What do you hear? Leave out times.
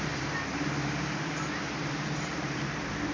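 Sightseeing boat's engine running with a steady low drone, heard from on board over an even rushing noise.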